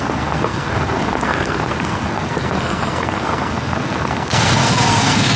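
Steady rain falling on a wet road, with scattered drop ticks. Near the end the sound jumps suddenly to a louder, steady rushing noise.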